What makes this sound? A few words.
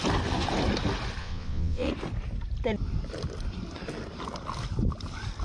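cast net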